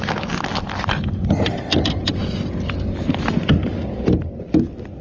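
Handling noise in a kayak: scattered clicks, knocks and rattling, with a few heavier thumps, as a freshly caught redfish hangs thrashing from a lip-grip scale.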